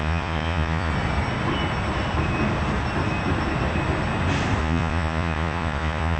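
Passenger train running slowly over the station tracks, heard from inside the carriage: a steady rumble of wheels on rail with faint high wheel squeals and a brief hiss about four seconds in.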